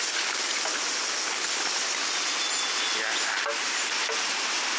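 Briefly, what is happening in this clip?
Insects chirping high and on and off over a steady hiss.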